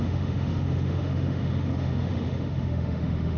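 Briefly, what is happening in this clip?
BMP-1 infantry fighting vehicle's UTD-20 V6 diesel engine running as the tracked vehicle drives around.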